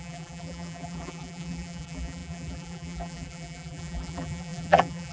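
Steady low wind and water noise around a small rowboat on a rippling lake, with one sharp knock about four and a half seconds in.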